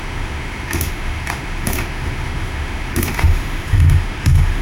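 Scattered soft clicks of a computer mouse, about seven of them, a few heavier near the end, over a faint low hum.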